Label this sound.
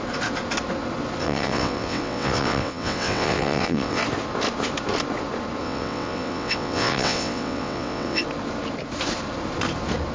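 handling noise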